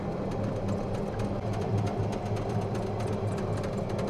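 Electric golf cart driving at speed: a steady hum from the drive motor, with a quick patter of clicks and rattles from the cart and its tyres on the road.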